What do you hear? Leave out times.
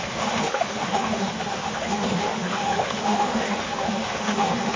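Water running and trickling steadily, with a few short high chirps now and then.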